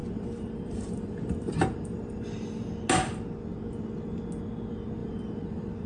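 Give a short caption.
Scattered light kitchen knocks and clinks as a spoon scoops mashed potato from a bowl and things are set on a wooden cutting board.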